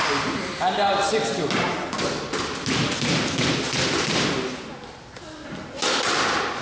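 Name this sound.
squash ball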